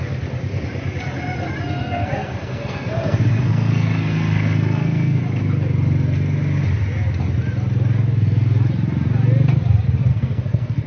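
A motor engine running nearby with a steady low hum, growing louder about three and a half seconds in, amid the chatter of a busy street market.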